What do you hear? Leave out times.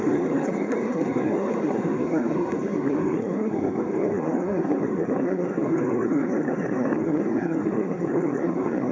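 Steady drone of a British Airways Boeing 767's Rolls-Royce RB211 engines and airflow, heard inside the passenger cabin.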